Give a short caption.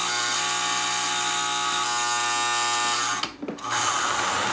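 Lionel 2348 postwar GP-9 toy diesel locomotive running on three-rail track: a steady electric-motor buzz and gear whine with a low hum underneath.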